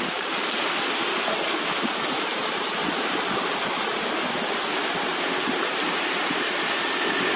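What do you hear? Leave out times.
Steady rushing outdoor noise with no clear pitch, like running water.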